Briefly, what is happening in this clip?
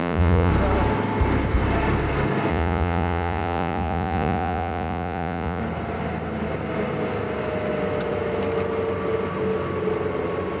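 Lada Niva (VAZ-2121) heard from inside the cabin while driving, engine and drivetrain running under a low rumble, with a whine that slowly falls, rises and falls again as the speed changes.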